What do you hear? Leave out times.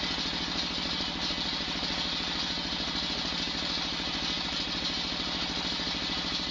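Single-cylinder stationary diesel engine running steadily, driving a spinning circular saw blade on a saw bench, with no change in its note.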